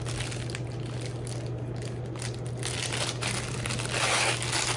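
Thin plastic wrapping crinkling as it is pulled open and off a roll of embroidered ribbon trim, with scattered small crackles and a louder rustle about four seconds in.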